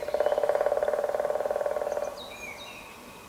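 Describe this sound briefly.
Wild birds singing and chirping, fading in from silence.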